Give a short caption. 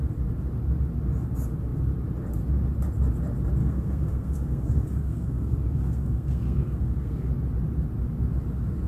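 Black felt-tip marker drawing small marks on a paper sticky note: faint, scattered scratchy strokes over a steady low hum.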